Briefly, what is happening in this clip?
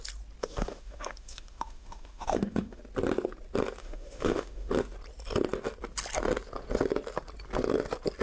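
Ice coated in matcha powder being bitten and chewed close to the microphone.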